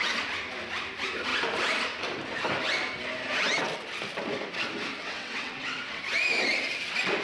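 Losi LMT electric RC monster trucks racing on a concrete floor: their brushless motors give high-pitched whines that rise and fall again and again with the throttle, mixed with squeals from the tyres and drivetrain.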